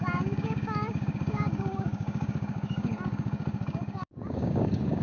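Motorcycle engine idling with an even, fast beat, short high chirps sounding over it. About four seconds in it cuts to the motorcycle riding along, louder, with wind buffeting the microphone.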